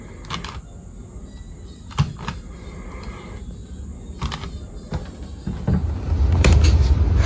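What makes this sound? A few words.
condensate pump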